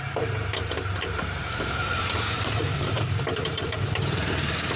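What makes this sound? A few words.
wrench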